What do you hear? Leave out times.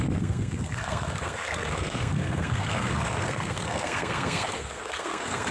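Wind buffeting the microphone, a low uneven rumble, with a few sharp clicks.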